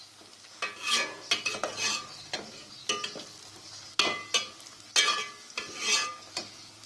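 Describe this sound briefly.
Steel spoon scraping and clinking against a metal pot in irregular strokes, stirring sliced onions and garlic frying with a light sizzle.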